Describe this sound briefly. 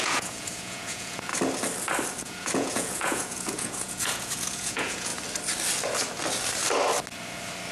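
Hands handling small objects and paper on a tabletop.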